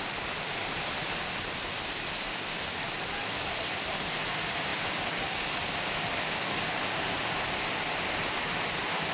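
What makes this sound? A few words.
jet engine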